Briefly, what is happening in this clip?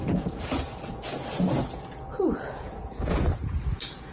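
A woman coughing and gasping in several short fits, each with a falling pitch, choking on water that went down the wrong way.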